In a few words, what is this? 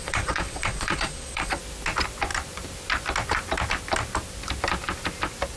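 computer keyboard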